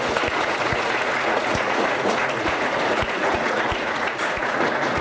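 A roomful of students applauding: dense, steady clapping from many hands.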